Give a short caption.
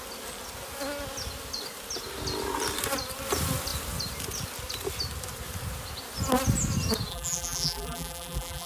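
Honeybee colony humming steadily in an open hive.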